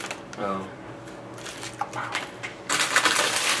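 Plastic trading-card pack wrapper crinkling and card stock rustling as a stack of cards is pulled from the pack and handled, loudest in the last second.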